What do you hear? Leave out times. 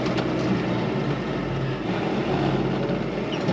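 John Deere tractor's diesel engine running steadily under load as the tractor drives, heard from inside the cab, with a few scattered clanks and rattles.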